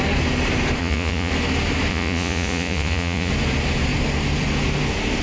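Diesel engine of an Escorts pick-and-carry crane running steadily with a low drone.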